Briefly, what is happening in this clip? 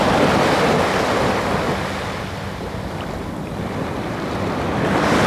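Small waves washing onto a sandy beach, with wind on the microphone.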